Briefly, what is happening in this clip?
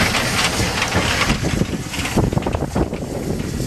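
Saxon IV K narrow-gauge steam locomotive 99 542 hissing steam.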